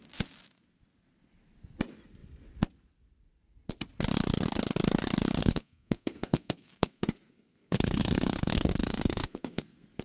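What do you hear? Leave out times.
Fireworks going off: a run of separate sharp bangs.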